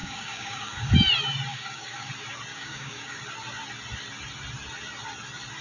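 A kitten gives one short, high-pitched mew about a second in, with a soft low thump at the same moment, over a steady faint background hiss.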